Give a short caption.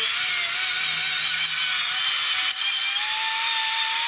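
Die grinder running at high speed with a Saburrtooth carbide flame bit carving into wood: a steady high whine whose pitch dips and wavers as the bit bites in and eases off.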